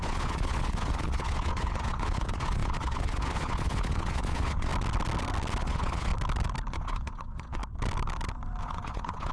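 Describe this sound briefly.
Loud, steady rushing noise of a mountain bike descending a rough, stony dirt track: wind buffeting the microphone mixed with the rattle of riding over the stones.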